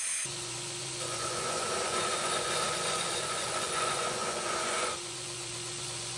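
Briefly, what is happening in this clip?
A few light clicks and knocks.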